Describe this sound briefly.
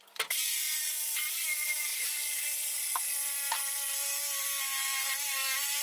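A power tool running steadily as it cuts into the sheet-metal jacket of an old cast-iron boiler: a continuous whine over a high hiss.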